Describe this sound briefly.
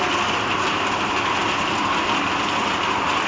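Areca nut dehusking machine running steadily with nuts tumbling in its slotted drum while the husks are torn off. It makes a loud, constant mechanical whir and rush.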